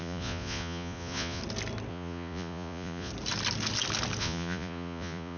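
A hand stirring and scooping a dry granular fertilizer mix (organic fertilizer, Epsom salt and azomite rock dust) in a red plastic bucket, making gritty rustling and crunching in several bursts.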